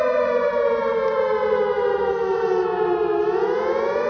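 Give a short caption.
Air-raid siren wailing.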